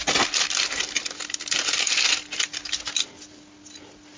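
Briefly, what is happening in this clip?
Hands unpacking a jump starter kit from a foam-lined cardboard box: rustling of a fabric drawstring pouch and cables in bursts, with scattered clicks and knocks of small plastic connectors and fittings. A faint steady hum sits underneath.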